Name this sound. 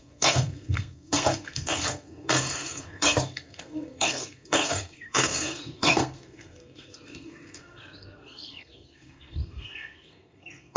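spoon and bowl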